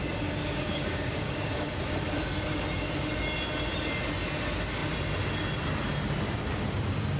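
Double-stack container well cars of a freight train rolling past close by, a steady loud rumble of steel wheels on rail.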